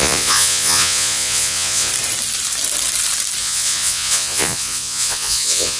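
Beef fried rice sizzling in a steel wok, with a metal spatula scraping and knocking against the pan as it is stirred. The sizzle cuts off suddenly near the end.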